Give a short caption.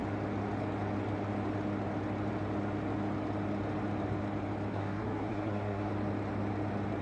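Class 45 diesel-electric locomotive's Sulzer 12LDA28-B twin-bank diesel engine idling steadily, heard close alongside its engine-room grilles: an even, low drone that does not rise or fall.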